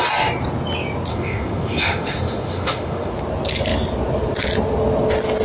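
Sheet-metal dryer part clattering as it is set down, one loud scrape-and-clank just after the start, followed by a few light metallic clinks and taps.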